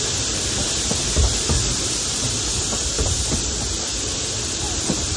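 Steady steam hiss from a 15-inch-gauge steam locomotive as its train of coaches rolls slowly past, with irregular low knocks from the coach wheels on the track.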